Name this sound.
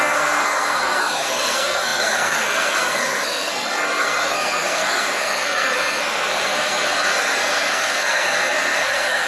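hair dryer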